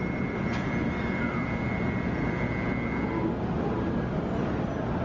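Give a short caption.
Steady rumble of Shinkansen trains at a station platform, with a train on the next track moving slowly past.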